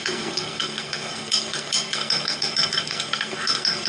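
Chopsticks scraping and tapping cooked minced beef off a ceramic plate into a frying pan: a string of sharp, ringing clicks, several each second.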